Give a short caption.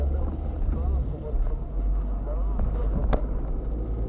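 Car's engine and road noise heard from inside the cabin while driving: a steady low rumble with a droning engine note that shifts in pitch a few times as the car changes speed.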